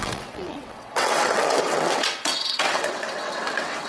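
Skateboard on hard ground: wheels rolling with a steady grinding hiss, broken by sharp clacks of the board, the loudest about two and a half seconds in.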